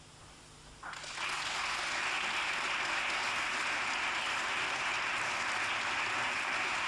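Audience applauding, breaking out about half a second in after a quiet moment and then going on steadily.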